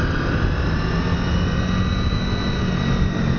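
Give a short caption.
Motorcycle engine running under way over a steady rush of wind noise, its pitch drifting slowly up and down.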